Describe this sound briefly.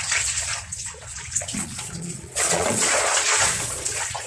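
Clothes being hand-washed in a basin of water.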